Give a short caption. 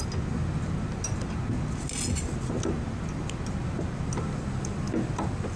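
Scattered light clicks and taps of a steel rule and pencil being handled against a pine board, over a steady low room hum.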